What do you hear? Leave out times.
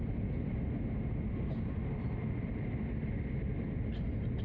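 Hokuriku Shinkansen train running at speed through a tunnel, heard inside the passenger car: a loud, steady rumble of running noise with a faint steady whine above it. A few brief sharp clicks come now and then.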